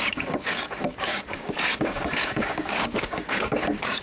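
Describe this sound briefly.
Handheld manual bilge pump worked hard and fast. The plastic plunger rasps and clacks with each quick stroke while water spurts from the outlet and splashes.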